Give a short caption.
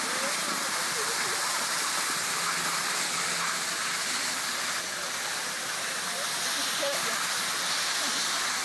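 Steady hiss of skiing over snow, with faint voices of other people on the slope.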